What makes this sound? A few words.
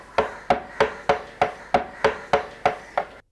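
chisel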